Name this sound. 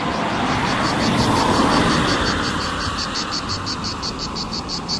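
insects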